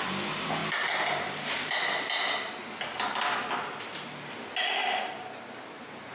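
Stainless-steel clanks and knocks as an electric stirring unit is unclamped and lifted off the rim of a large steel pot of soy milk, its paddle rattling against the metal. About six knocks come at irregular intervals, one of the loudest about four and a half seconds in.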